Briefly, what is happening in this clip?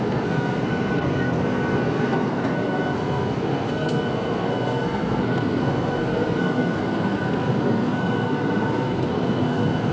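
Steady cabin drone of a Boeing 737's jet engines and rushing airflow during the descent to landing, heard from a seat over the wing, with a few steady whining tones from the engines.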